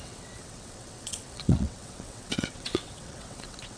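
A few computer mouse clicks over quiet room tone, with one louder, duller knock a little before halfway.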